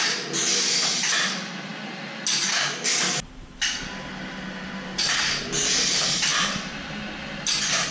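M&R Renegade 4056 flat-stock screen printer cycling: repeated short hisses of air from its pneumatic actuators as the screen frame and print carriage move, with mechanical sliding sounds. A low hum sets in about halfway through.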